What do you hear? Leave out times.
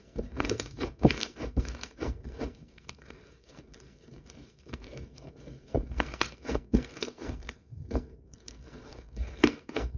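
Snowflake slime being squished, stretched and pulled apart by hand, giving irregular bursts of crinkly crackling and tearing.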